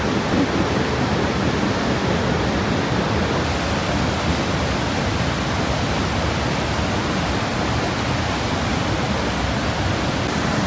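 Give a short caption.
Floodwater rushing and churning in a swollen river pouring over a dam.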